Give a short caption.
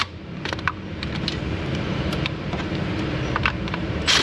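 Mechanic's tools working on an engine bolt.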